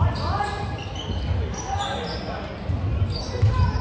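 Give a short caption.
Basketball bouncing on a hardwood gym floor during play, with overlapping crowd voices and shouts, echoing in a large gymnasium.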